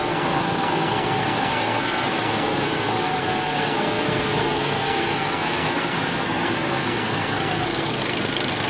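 Several go-kart engines running together as the karts lap the track: a steady mechanical drone with a held whine.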